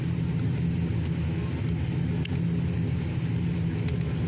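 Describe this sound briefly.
Turboprop airliner's engines running with a steady, loud drone, heard from inside the passenger cabin as the plane rolls along the runway.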